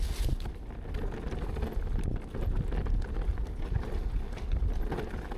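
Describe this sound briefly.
A ProPain Ekano 2 full-suspension mountain bike clattering down a rocky trail: tyres rolling over rock and dirt with a steady rumble and constant knocks and rattles from the frame, chain and suspension.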